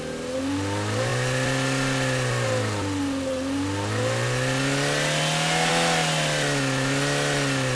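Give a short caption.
Citroën Xsara engine recording played through the AudioMotors engine plugin, revved from idle up and down in three swells.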